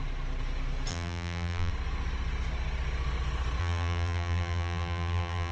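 Cummins QSC six-cylinder marine diesel engines running steadily with an even, fast low pulse, heard through the boat's hull and cabin.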